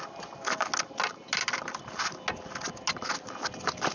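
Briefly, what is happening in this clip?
Metal hand tools clinking and clattering as they are set down one after another on a steel diamond-plate truck bed, some with a brief metallic ring.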